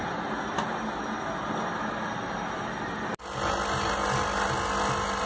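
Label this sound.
relay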